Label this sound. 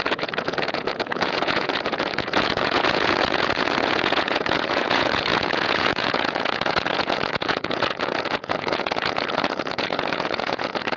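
wind noise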